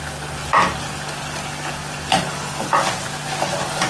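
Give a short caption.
Meat and tomato stew sizzling in a saucepan.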